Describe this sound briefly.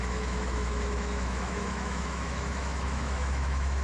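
Diesel railcar pulling away from a station platform.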